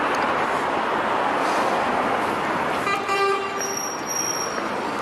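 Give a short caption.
Steady street traffic noise.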